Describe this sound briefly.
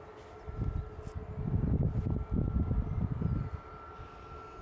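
Wind buffeting the microphone in irregular gusts, over the steady, faint whine of a distant Boeing 737's jet engines as it rolls along the runway.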